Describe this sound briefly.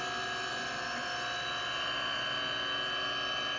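Taft-Peirce 1 TP surface grinder running steadily, its motor giving a constant hum with several steady tones.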